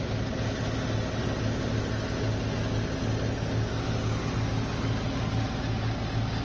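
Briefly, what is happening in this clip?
John Deere tractor's diesel engine running steadily at a constant speed.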